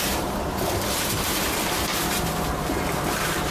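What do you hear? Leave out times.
Plastic cling film crinkling and rustling softly as it is rolled tightly around a log of minced meat.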